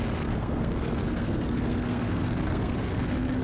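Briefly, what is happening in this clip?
Motorcycle engine at speed heard from the rider's position, loud and half buried in wind noise.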